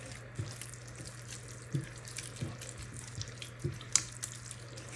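Onions and tomato paste frying in oil in a pan, with a spoon knocking against the pan every second or so as it is stirred, over a steady low hum.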